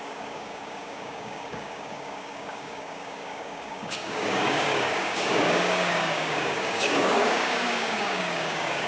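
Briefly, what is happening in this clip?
Jeep Commander's 5.7 Hemi V8 idling.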